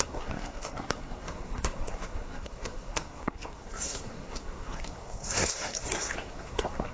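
Close-miked eating of fresh strawberries: wet chewing with many small clicks, a bite into a strawberry about four seconds in, and a longer wet hiss soon after.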